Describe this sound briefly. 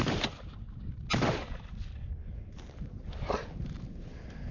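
Shotgun firing at a duck.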